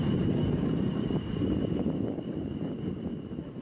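A steady low rumble with a thin, steady high whine above it, dying away toward the end.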